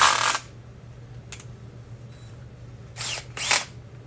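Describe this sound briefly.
Power drill spun in short bursts.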